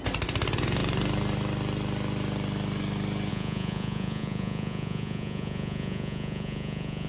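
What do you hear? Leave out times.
Loncin 224cc single-cylinder four-stroke petrol engine pull-started with its recoil cord.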